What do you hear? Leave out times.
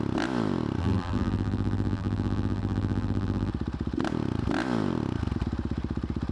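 2017 Honda CRF450R's single-cylinder four-stroke engine idling steadily through a dual Yoshimura exhaust, with quick throttle blips.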